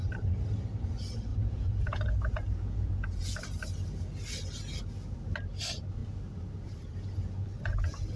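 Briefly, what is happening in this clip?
Steady low rumble of a car driving.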